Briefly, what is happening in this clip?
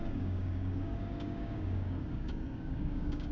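JCB Fastrac tractor's diesel engine and drivetrain heard from inside the cab while driving: a steady low rumble with a whine that rises and falls in pitch as the tractor speeds up and slows.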